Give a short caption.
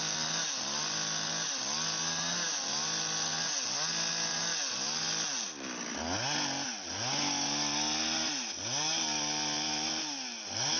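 Husqvarna two-stroke chainsaw ripping lengthwise through a bayur (litak) log.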